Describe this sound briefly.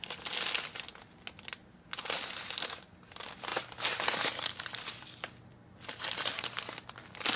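Strips of small plastic bags of diamond-painting drills crinkling as they are handled and turned over, in about seven bursts of rustling with short pauses between.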